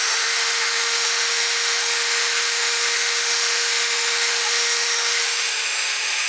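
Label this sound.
power saw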